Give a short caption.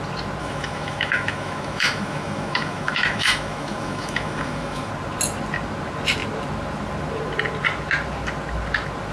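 Small plastic gears and housing parts of a clockwork toy car clicking and tapping as they are handled and fitted together: irregular sharp little clicks, sometimes several close together, with quiet between.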